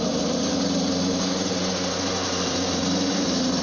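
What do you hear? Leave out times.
Beta RR 50 enduro motorcycle's 50 cc two-stroke engine running while riding, its pitch rising and falling with the throttle.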